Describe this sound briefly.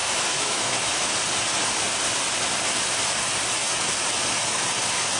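Steady, loud hiss of a coolant spray nozzle blowing onto the spinning tool of a friction stir welding machine as it welds aluminium, with no breaks.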